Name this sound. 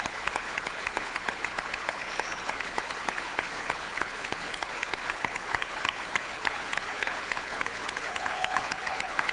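applause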